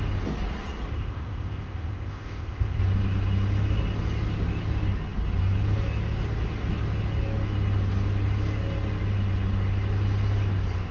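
Tuff truck's engine and exhaust droning as heard from inside the cab while driving at about 15 mph. The drone is softer for the first few seconds, then picks up about three seconds in and holds steady.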